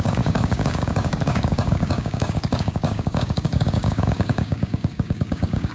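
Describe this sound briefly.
Several machine guns firing fully automatic, loud and rapid.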